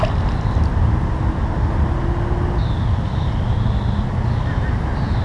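Steady low outdoor background rumble, with a faint high, thin sound about three seconds in.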